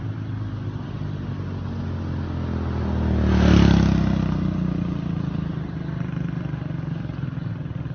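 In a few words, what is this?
rooster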